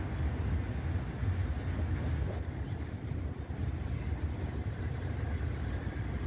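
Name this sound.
freight train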